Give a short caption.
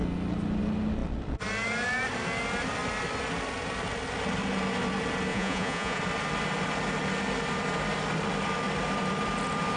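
Kenworth W900 truck running down a long grade, heard from inside the cab: steady diesel engine and road noise with a thin whine that dips and returns.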